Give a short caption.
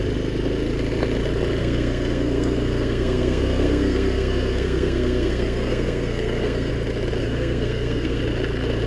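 Small Honda scooter engine running steadily while being ridden.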